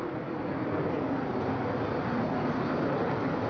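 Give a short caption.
Military jet taking off and departing, its engine noise continuous and loud.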